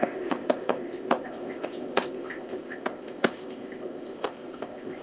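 Stylus tip tapping and scratching on a tablet's glass screen during handwriting: irregular light clicks, over a steady low hum.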